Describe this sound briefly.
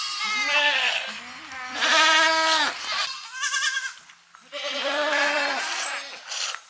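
A herd of goats and sheep bleating: many wavering calls, one after another and sometimes overlapping.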